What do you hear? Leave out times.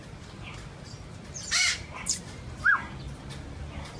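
Parrot squawking.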